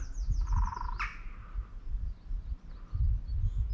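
A woodpecker drumming on wood: a rapid roll of taps lasting about a second, followed by faint bird calls.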